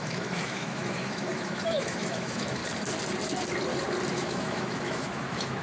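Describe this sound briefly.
A steady low hiss of background noise.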